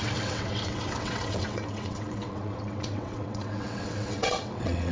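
Hot pasta water being poured off from a stainless-steel pot into a steel sink, running and splashing steadily. A single sharp knock comes about four seconds in.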